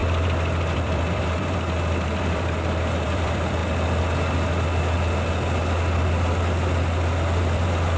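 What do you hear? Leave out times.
Albach Diamant 850 hp wood chipper running under load while chipping logs and blowing the chips out of its spout.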